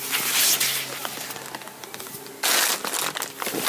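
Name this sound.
pool cover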